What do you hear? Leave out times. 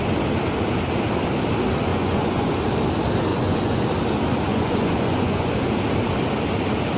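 Water spilling over a low weir and rushing through the shallow channel below, a steady, even rush.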